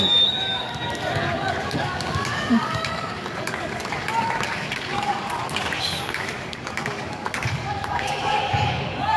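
Crowd chatter in a large indoor volleyball arena, with repeated sharp thuds of volleyballs being hit and bounced on the hardwood court.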